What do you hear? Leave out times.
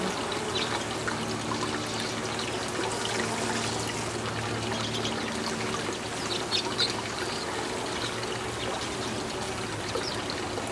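Honeybees buzzing at the hive entrance: a low wing hum from bees flying in and out, swelling and fading as they pass, over a steady hiss.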